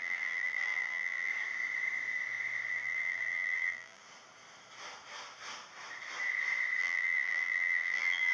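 A high, steady whistle tone held for about four seconds, then sounded again for about two seconds near the end, wavering just before it cuts off.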